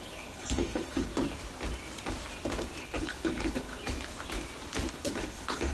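Feet landing and stepping on a wooden deck during ski jumps and lunges: faint, uneven thumps and scuffs, about two or three a second, starting about half a second in.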